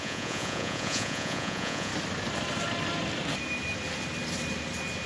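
Steady outdoor traffic noise, a dense even rumble and hiss with no pauses, with a thin high whine that sounds for about two seconds past the middle.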